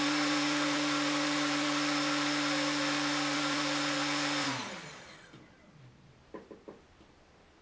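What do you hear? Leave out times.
Small brushless outrunner motor, a RaceStar BR1811 2000KV, driving an APC 4.7x4.7 propeller on a static thrust stand.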